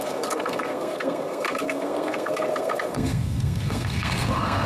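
Scattered light clicks and taps of plastic body covers and small parts being handled and fitted onto a motorcycle's frame by gloved hands.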